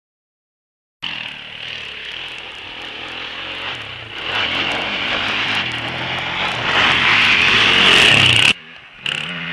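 Sport quad engine revving hard as the ATV races over a dirt track toward the microphone, getting louder to its loudest about seven and a half seconds in. The sound starts after a second or so of silence and breaks off suddenly twice near the end, where the video is cut.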